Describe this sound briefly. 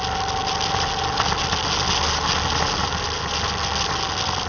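Motorcycle engine running under way.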